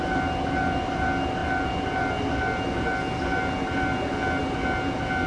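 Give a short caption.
Electric train standing at the platform, its onboard equipment giving a steady hum with several held tones.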